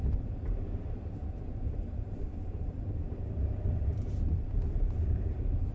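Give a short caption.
A car being driven on a road: a steady low rumble of engine and tyres.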